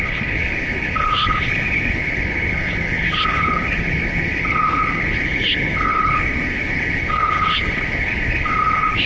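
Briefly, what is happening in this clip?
Night-style nature ambience.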